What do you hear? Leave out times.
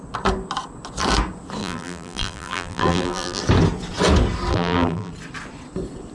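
Marking tools handled against a wooden 4x4 post: a run of about a dozen separate knocks and metallic clinks.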